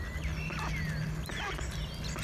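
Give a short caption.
Mallard hen and her ducklings feeding on scattered seed: quick clicks of bills pecking at the ground, with soft quacks and high duckling peeps scattered through.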